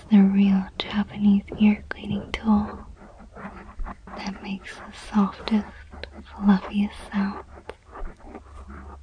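A woman's soft, close voice speaking and whispering, with a faint low hum underneath.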